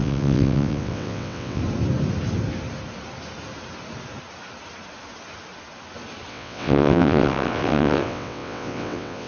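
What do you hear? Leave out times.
Steady rain hiss under rolling thunder.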